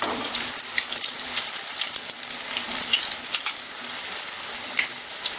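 Battered pumpkin and pumpkin-seed fritters frying in hot oil in a wok, a steady sizzle with a dense crackle of fine pops.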